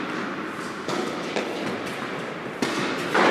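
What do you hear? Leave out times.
Tennis rally: sharp pops of racket strikes and ball bounces on a hard court, echoing in a large indoor hall.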